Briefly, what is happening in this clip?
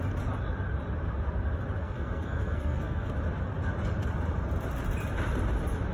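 Strong wind buffeting a phone's microphone on a ship's open bow deck in heavy seas: a steady low rumble with sea spray hissing over it.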